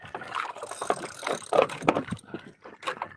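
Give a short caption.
Water lapping and splashing against the hull of a small paddle outrigger boat (bangka), mixed with irregular knocks and clicks of handling.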